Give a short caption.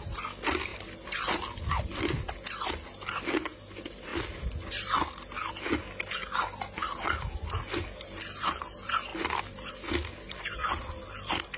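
Packed freezer frost being bitten and chewed.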